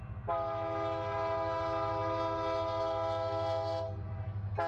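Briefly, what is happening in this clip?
Union Pacific freight locomotive's air horn blowing a run of long and short blasts over the low rumble of its diesel engine.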